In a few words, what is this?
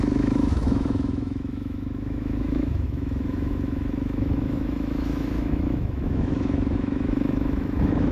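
motorcycle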